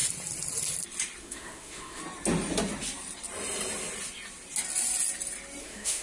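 A brief sizzle of pork roasting over charcoal, then a metal fork scraping and clicking against a steel skewer and plate as the roasted pork pieces are pushed off onto a steel plate, in a string of short sharp clinks and scrapes.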